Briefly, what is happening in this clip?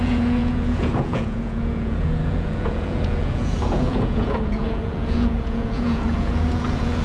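Volvo EC220 tracked excavator's diesel engine running steadily under load, with a higher tone that rises and falls as the boom and bucket move. Scattered knocks and scrapes come from the bucket working loose soil into the trench.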